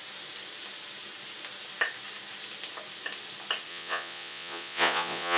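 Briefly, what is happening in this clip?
Chopped onion, carrot, garlic and ginger sizzling in hot sunflower oil in a frying pan, with a wooden spatula scraping and knocking against the pan as it stirs.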